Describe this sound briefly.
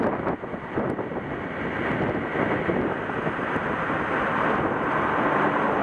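Wind buffeting the microphone in steady gusts, with ocean surf breaking behind it.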